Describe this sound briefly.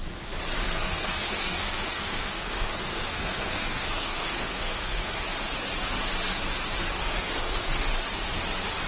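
Engine and road noise heard from inside a moving vehicle's cab, with a steady low engine hum.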